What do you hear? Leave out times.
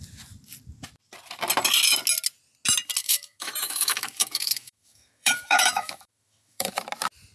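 Metal cutlery clinking and clattering together as it is gathered up off dinner plates, in several short bursts.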